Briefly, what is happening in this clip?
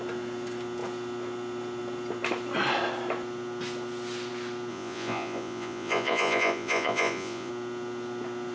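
Steady electrical mains hum.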